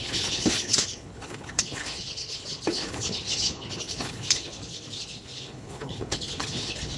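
High, steady twittering of many caged songbirds, with a few sharp taps and clicks scattered through it.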